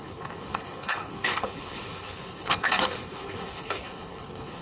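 Plastic teeth of a toy tooth-pressing biting game being pushed down one at a time, giving short sharp clicks: one about a second in, another half a second later, a quick run of three near the middle, and a faint one after.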